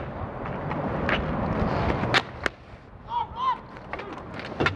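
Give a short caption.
Inline hockey play on an outdoor rink: the steady roll of inline skate wheels on the court.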